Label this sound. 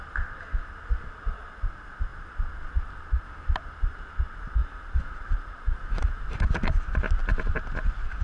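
footsteps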